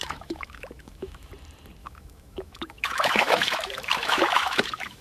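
A walleye released at the side of a boat splashes into the water and swims off: a loud splash about two and a half seconds in, lasting about two seconds, after a few light knocks.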